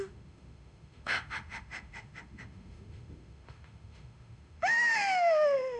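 A woman's theatrical, manic laughter: a run of quick breathy laughs about a second in that fade away, then near the end a loud, long, high-pitched cry that slides down in pitch.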